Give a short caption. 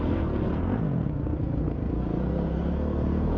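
Dirt bike engine running under way, its note rising and falling as the throttle is opened and closed.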